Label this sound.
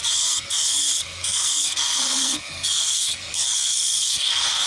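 wood lathe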